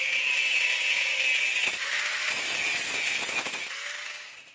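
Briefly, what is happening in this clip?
Angle grinder with an abrasive disc cutting steel clamped in a bench vise.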